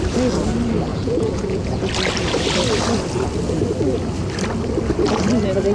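Seaside ambience: wind on the microphone and small waves lapping the shingle shore, with indistinct voices of people in the background. A short louder rush of noise about two seconds in.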